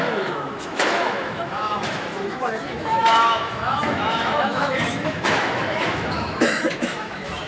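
A few sharp knocks ringing briefly in a squash court hall, under people talking nearby.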